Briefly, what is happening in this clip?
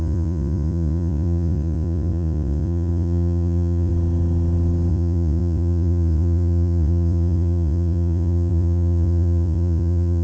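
Rotax 582 two-stroke engine and propeller of a Chinook Plus 2 ultralight droning steadily in flight.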